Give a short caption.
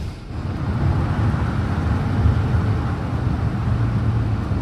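A 2024 Porsche Cayenne driving, its engine and road noise running steadily.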